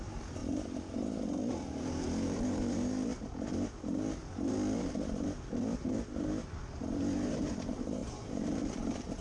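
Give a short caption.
Off-road dirt bike engine revving up and dropping off again and again as the throttle is worked through the trail, heard from the rider's helmet camera.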